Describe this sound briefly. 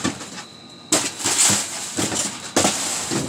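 Rummaging through dumpster rubbish.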